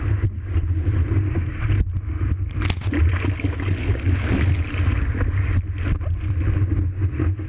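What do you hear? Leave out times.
Water rushing and wind buffeting a camera mounted on the nose of a surfboard as it paddles into and rides a breaking wave: a heavy, steady low rumble with frequent sharp splashes of spray hitting the camera.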